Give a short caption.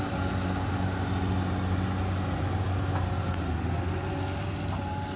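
Cat tracked excavator's diesel engine running steadily under working load, its note shifting a little as the machine digs, swings and dumps.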